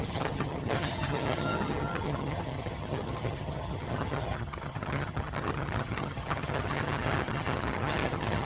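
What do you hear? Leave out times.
Passenger train running at speed, heard from the coach doorway.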